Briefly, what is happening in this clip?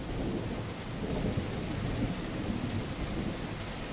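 Steady rain falling onto a wet surface: a dense, even hiss of many drops.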